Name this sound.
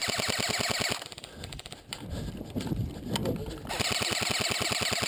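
airsoft rifle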